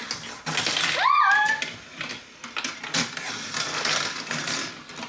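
Toy cars clicking and clattering as they are picked up, set down and pushed across a plastic derby-arena playset. A child's short voice rises and then holds about one and a half seconds in.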